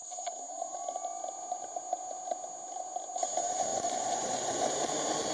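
Drone motors and propellers spinning up from rest: a sudden start into a steady whine with a brief rising pitch and many small ticks, growing louder about three and a half seconds in as the drone throttles up to lift off.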